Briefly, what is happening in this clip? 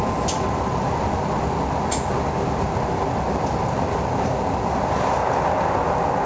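An electric train running at speed, heard from inside the driver's cab: a steady, loud rumble of wheels on rail.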